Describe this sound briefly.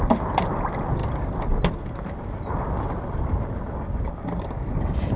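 Wind rumbling on the microphone aboard a small fishing boat, a steady low noise with no engine tone, with scattered light clicks and knocks.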